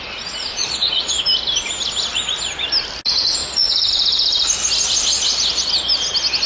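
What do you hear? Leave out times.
Chorus of songbirds, many high chirps and rapid trills overlapping without a break, over a faint steady hiss.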